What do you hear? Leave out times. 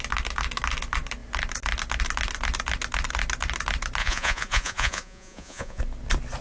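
Fast continuous typing on an Akko MOD007B HE PC mechanical keyboard with Cream Yellow magnetic (Hall effect) switches and dye-sub PBT OEM-profile keycaps.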